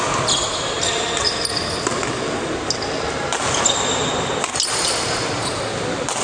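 Badminton rally: sharp racket strikes on the shuttlecock about once a second, with shoes squeaking on the court floor in short, high squeals between the hits.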